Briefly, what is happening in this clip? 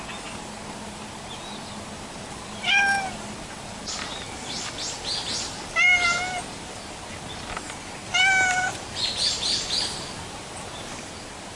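Cat meowing.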